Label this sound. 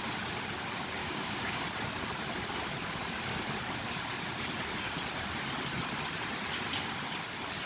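freight train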